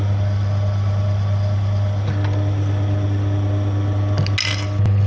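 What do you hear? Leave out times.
Light clicks of a brass case being handled on a metal tool.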